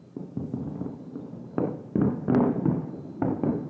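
Aerial fireworks shells bursting at a distance: about half a dozen booms in irregular succession, each trailing off in an echo, the loudest about two and a half seconds in.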